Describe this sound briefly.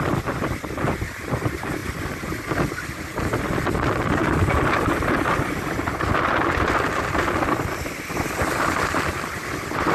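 Storm wind gusting hard and buffeting the microphone, with rain.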